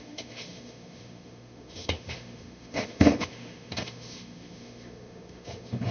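A few short, scattered taps and clicks from trimming thin potato slices on a plastic cutting board, over quiet room tone.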